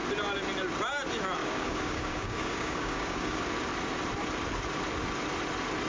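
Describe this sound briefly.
A car engine idling steadily.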